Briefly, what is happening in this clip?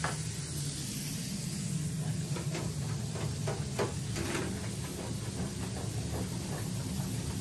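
Burger patties sizzling on a flat-top griddle and fries frying in a deep fryer, with occasional short metal clinks and scrapes from a spatula. A steady low hum runs underneath.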